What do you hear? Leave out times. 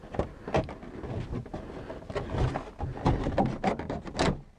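Plastic interior trim panel in a Tesla Model S being pried and pulled loose by hand: irregular clicks and knocks of the trim and its clips, with plastic rubbing and scraping against the surrounding panels.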